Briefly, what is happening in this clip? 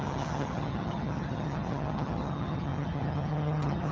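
Steady rumble of road traffic.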